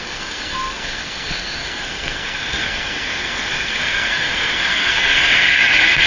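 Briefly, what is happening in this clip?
Muffled road traffic: vehicles passing and coming up to the junction, the hiss swelling and fading a few times.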